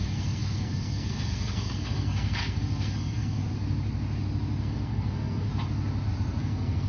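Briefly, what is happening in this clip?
Sharp clicks and knocks as a windshield on suction cups and its setting tool are handled and lowered onto a car's windshield frame.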